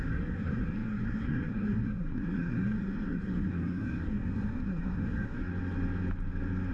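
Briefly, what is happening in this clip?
Motorcycle engine running steadily at road speed.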